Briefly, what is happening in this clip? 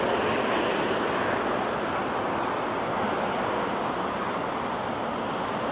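Road traffic going past.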